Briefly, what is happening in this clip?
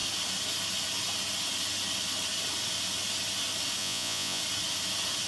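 Bendix 7128 washing machine running mid-programme, giving a steady hiss over a low hum.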